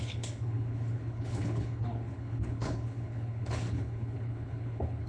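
A few sharp clicks and knocks of kitchen containers and utensils being handled on the counter, with a brief rushing noise about two-thirds of the way in, over a steady low hum.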